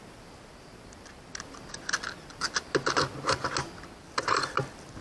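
Irregular run of light mechanical clicks and rattles from handling an FX Impact M4 PCP air rifle between shots. The clicks start about one and a half seconds in and end with two sharper clicks near the end.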